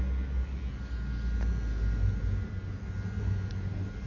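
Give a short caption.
Cordless electric hair trimmers buzzing as they cut beard and neck hair, a thin steady whine over a low hum that swells and fades as the blade moves against the hair.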